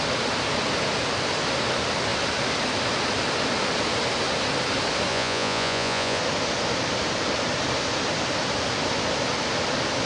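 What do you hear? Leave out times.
The Yukankoski (White Bridges) waterfall, a tall cascade pouring over stepped rock ledges, with a steady, unbroken rush of falling water.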